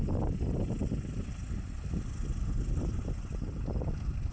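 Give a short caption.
Wind buffeting the microphone in irregular gusts.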